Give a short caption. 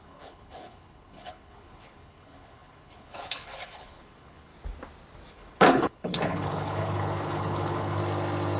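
A MAC AFRIC 90-litre parts washer.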